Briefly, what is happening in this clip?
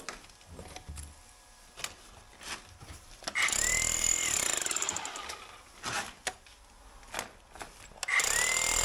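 Milwaukee electric demolition hammer breaking out chimney-breast brickwork in three bursts.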